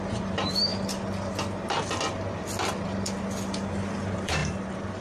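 A few light clicks and knocks, then one sharp thud about four and a half seconds in: a hard-packed ball of cooked rice dropped onto the floor.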